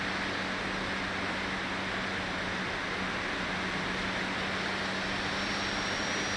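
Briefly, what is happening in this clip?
Airflow rushing past the onboard camera of an FPV RC glider in flight: a loud, steady rush with a low steady hum beneath it. A faint high whistle rises and falls a few times.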